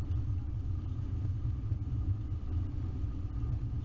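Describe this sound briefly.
Airbus A321 cabin noise heard from a window seat as the jet rolls along the runway and taxiway after landing: a steady, loud low rumble of engines and wheels, with a faint steady high tone above it.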